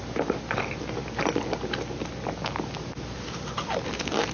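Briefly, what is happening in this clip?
Close-miked biting and chewing of Portuguese-style egg tarts: the flaky puff-pastry shells crunch and crackle in many small clicks.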